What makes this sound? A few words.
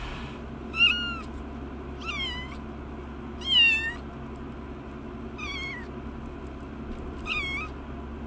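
kitten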